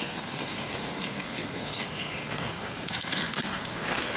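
Steady high-pitched chorus of insects buzzing, with a few faint clicks or snaps near the end.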